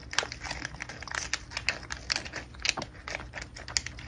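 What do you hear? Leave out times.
A cat crunching and chewing dry treat bits (Churu Bits) from a bowl.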